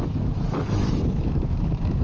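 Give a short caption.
Wind rushing over the phone's microphone on a moving motorcycle, with the motorcycle's engine running steadily underneath.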